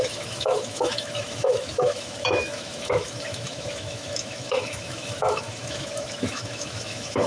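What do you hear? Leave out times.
Wooden spoon stirring and scraping diced chicken in a nonstick electric skillet, knocking against the pan in irregular taps with a couple of short pauses, over the quiet bubbling of the chicken cooking in its liquid. A faint steady hum runs underneath.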